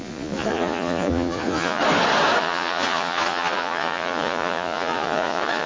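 Theatre audience laughing, swelling over the first two seconds into loud, sustained laughter.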